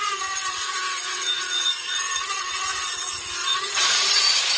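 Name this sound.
power tool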